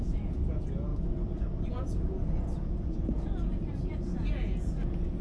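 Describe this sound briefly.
Steady low rumble of a high-speed train in motion, heard from inside the carriage.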